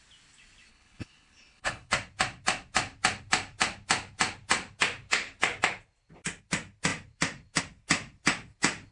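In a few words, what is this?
chopping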